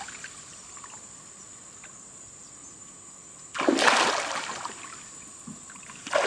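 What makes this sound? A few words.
fish splash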